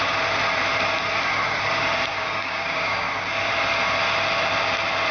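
A 32 mm spade drill cutting into a 1045 steel hub on a lathe turning at 280 RPM: a steady, loud hissing, grinding cutting noise with a faint steady tone under it. The noise eases slightly about two seconds in, then builds again.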